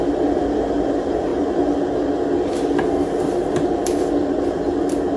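Leafy greens being picked and snapped off their stems by hand, a few short crisp snaps and rustles in the second half, over a steady background hum.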